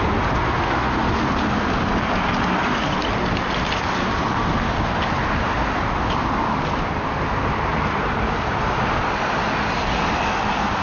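Steady city road traffic noise, with cars passing continuously.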